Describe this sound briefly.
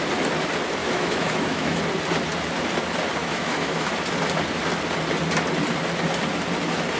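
Steady rain-like hiss with faint scattered ticks, level and unbroken throughout.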